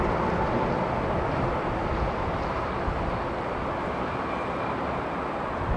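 Boeing 777-200ER's twin jet engines at takeoff thrust, a broad rumbling roar heard from behind as the airliner climbs away, slowly fading.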